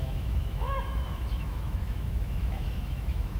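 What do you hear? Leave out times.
Nature sound in three abruptly cut sections. First a steady hiss of running water.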